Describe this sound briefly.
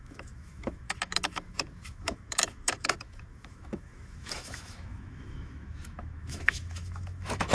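Hand tools on a car battery: scattered ratchet clicks and metal clinks of a socket wrench working the battery hold-down and terminal bolts.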